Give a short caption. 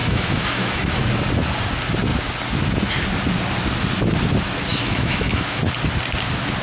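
A smartphone being reassembled by hand: the battery goes back in and the thin plastic snap-fit back cover is pressed on, giving a run of small clicks and taps as the clips seat.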